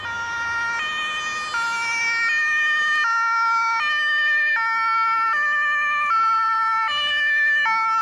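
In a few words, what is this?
siren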